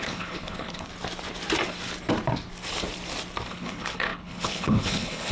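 Unboxing rustle: a cardboard box is slid open and a plastic-bagged water bottle pulled out, with crinkling plastic wrap, cardboard scraping and light clicks. A single sharp knock a little under five seconds in, the loudest sound.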